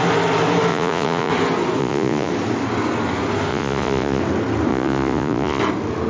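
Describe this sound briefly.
A pack of 305 sprint cars' V8 engines running hard together, several engine notes rising and falling as the field races through the turns of a dirt oval.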